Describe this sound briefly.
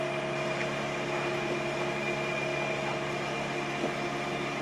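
A steady mechanical hum with several fixed pitched tones, unchanging throughout, like a motor or fan running.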